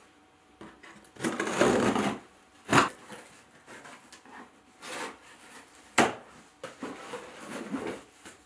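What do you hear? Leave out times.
Cardboard box being handled and unpacked: irregular rubbing and scraping of cardboard, with a few sharp knocks.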